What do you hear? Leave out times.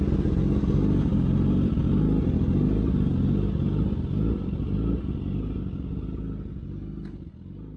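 Sport-bike engine idling just after being started, steady.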